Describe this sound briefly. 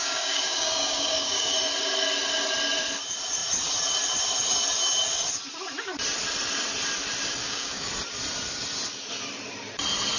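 Angle grinder with a thin abrasive cut-off disc cutting through a flat steel bar, a high-pitched grinding screech in several passes with short breaks between them.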